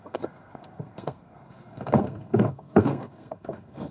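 A series of irregular knocks and thuds, about eight in all, the two loudest about two and three seconds in.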